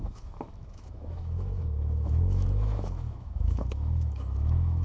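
Suzuki Jimny JB23's small turbocharged three-cylinder engine running at low speed under load as the vehicle crawls over loose rocks close by, getting louder from about a second in. Tyres crunch on gravel and stones click and knock, the sharpest knock a little before the end.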